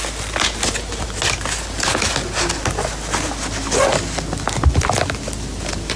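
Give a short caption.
Paper crinkling and rustling as a hand-drawn paper squishy is handled and worked, in irregular small clicks and crackles.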